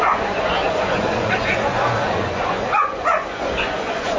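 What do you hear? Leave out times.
A dog giving short, sharp yelps and barks, about eight in all, several in quick pairs, over a steady murmur of voices.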